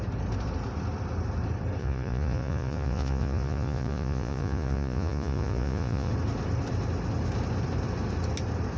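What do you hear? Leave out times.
Steady in-cab drive noise: the vehicle's engine and tyres running at road speed, a low, even hum, with a few faint sharp ticks now and then.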